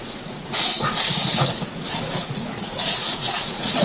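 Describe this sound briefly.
Tissue paper rustling and crinkling in short, irregular bursts as a present is pulled out of a gift bag.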